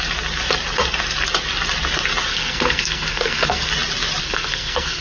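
Wooden spoon stirring shredded cabbage in a stainless steel pot, with irregular knocks and clicks of the spoon against the pot over a low, steady frying sizzle.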